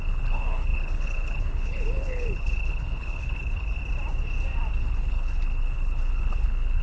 Rheinufer, Köln, Deutschland - Italian tree crickets, ship drone
Weinhähnchen (Italian tree cricket, Oecanthus pellucens) near river Rhein, Köln, very deep drone of a ship passing by
(Sony PCM D50)
Nordrhein-Westfalen, Deutschland, 31 July, 23:15